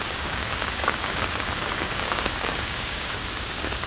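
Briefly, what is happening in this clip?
Steady rain falling on an umbrella held overhead.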